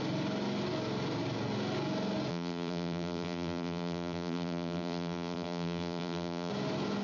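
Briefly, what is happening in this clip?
Amplified calculators pushed into running electric fans: a loud, steady, unbroken wall of mechanical noise with many buzzing tones layered through it.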